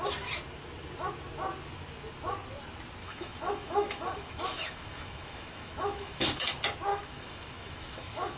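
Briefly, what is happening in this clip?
A dog whining and whimpering in many short, high squeaks, on and off throughout.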